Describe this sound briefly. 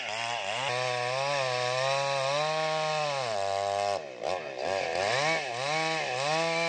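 Two-stroke chainsaw cutting into the thick trunk of a dead, century-old tamarind tree near its base.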